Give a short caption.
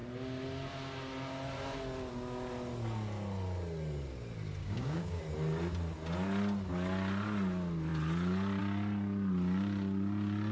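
Off-road race 4x4's engine revving hard under load on a steep dirt climb.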